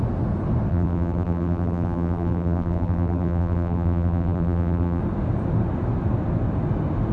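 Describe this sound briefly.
Steady cabin drone inside an Airbus A380-800 in flight: the low hum of its Engine Alliance GP7200 turbofans mixed with airflow rush, heard from a window seat on the upper deck.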